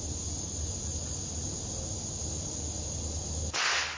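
A single .22 rifle shot at a squirrel, sharp and sudden, near the end, dying away within about half a second. A steady high drone of insects runs underneath.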